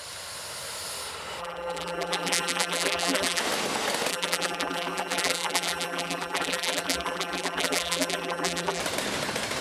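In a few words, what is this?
passenger train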